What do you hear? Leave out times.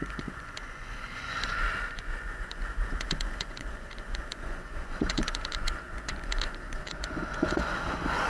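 Riding noise from a bicycle: steady wind and road rumble with scattered sharp clicks and rattles.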